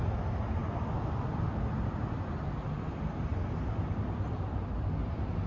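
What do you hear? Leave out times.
City street traffic: cars driving past, a steady rumble of engines and tyres.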